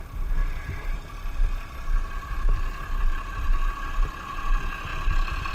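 A motorcycle riding along a dirt road: a faint, steady engine hum under an uneven low rumble of wind on the microphone. The hum grows stronger about halfway through.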